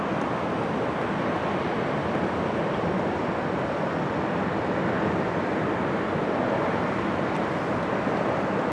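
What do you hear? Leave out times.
Steady rushing roar of a four-engined Boeing 747's jet engines as it comes in to land.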